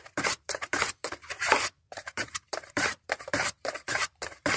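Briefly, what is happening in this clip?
Car body filler being mixed and worked on a mixing board with a spreader.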